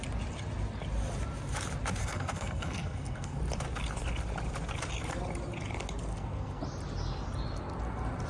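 Tabby cat chewing dry kibble: irregular crisp crunches and clicks, fewer near the end, over a steady low rumble.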